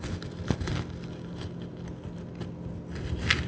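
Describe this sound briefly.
Metal spoon digging and scraping through a plastic bowl of powdery ice: irregular soft crunching, crinkling scrapes in clusters.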